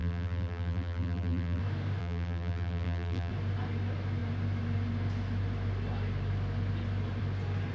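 Steady low hum inside an electric airport train's carriage, its motors and air conditioning running.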